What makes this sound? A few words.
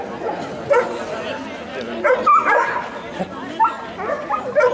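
dog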